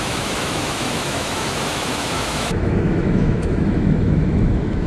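Waterfall rushing in a steady hiss, which cuts off abruptly about two and a half seconds in to the low rumble of a car driving on a wet road, heard from inside the vehicle.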